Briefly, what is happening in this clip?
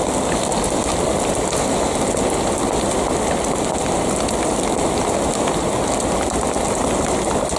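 Pouring rain.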